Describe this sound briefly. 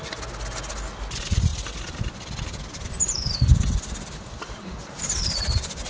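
Cloth rubbing and polishing over a carved antler needle case, with a few handling bumps.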